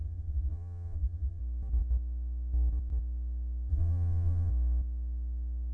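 Loud, deep electrical mains hum with a steady buzz of overtones, broken by crackles of static and a few louder surges.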